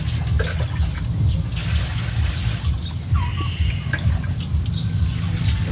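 Water splashing and dripping in short irregular spurts as it is poured from a dipper to rinse fish on a board, over a steady low rumble. A brief bird call comes about halfway through.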